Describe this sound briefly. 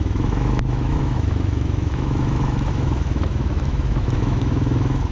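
ATV engine running steadily as the quad drives along a dirt trail.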